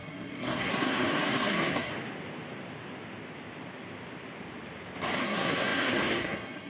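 Sewing machine stitching in two short runs, each about a second and a half long, the second starting with a brief rising whine as the machine speeds up. It is sewing down a folded hem to make a casing for elastic.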